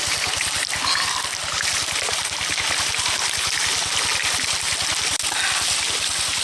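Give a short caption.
Chicken giblets and unlaid egg yolks frying in a skillet of bubbling oil and juices over a wood fire: a steady sizzle with scattered small pops and crackles.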